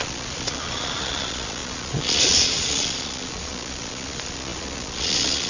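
Steady hiss and low hum from an old narration recording, with two soft breaths about two and five seconds in.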